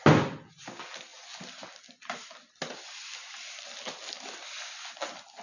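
Polystyrene foam packing and plastic wrap being pulled off a boxed laser printer: a loud knock right at the start, then continuous rustling and scraping of foam and plastic with a few sharper knocks.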